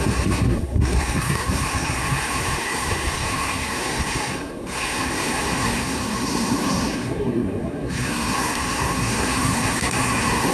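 Huina 1593 remote-control toy excavator's battery-electric motors and gearboxes whining as it drives on its tracks over dirt. The whine cuts out briefly a few times and starts again.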